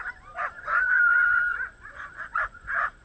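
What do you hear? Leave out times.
A team of Greenland sled dogs barking and yelping together, many overlapping high calls.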